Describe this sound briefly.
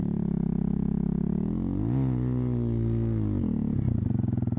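Motorcycle engine running as the bike slows down.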